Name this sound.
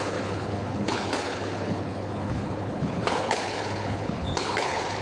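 squash ball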